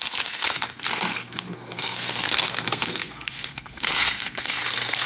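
Strip of clear plastic diamond-painting drill bags crinkling as it is handled, in irregular surges.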